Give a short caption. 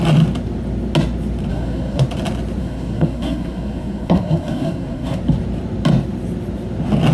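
A spoon stirring thick pudding in a plastic mixing bowl as whipped topping is mixed in. It scrapes steadily, with irregular clicks and knocks against the bowl.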